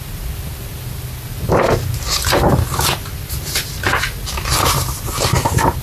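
Magazine pages being turned by hand: a string of short paper crinkles and rustles starting about one and a half seconds in.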